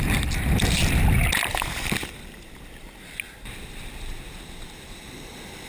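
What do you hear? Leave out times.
Breaking wave surging and splashing over a GoPro held at the water's surface in shorebreak.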